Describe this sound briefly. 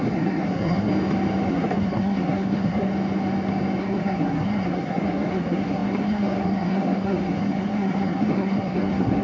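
Boeing 767-300ER cabin noise while taxiing, the jet engines at low thrust.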